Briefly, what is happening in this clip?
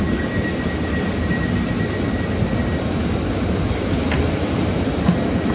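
Steady rumble and rail noise of a passenger train heard from inside a coach as it runs through the underground cross-city tunnel, growing gradually louder as the train gathers speed.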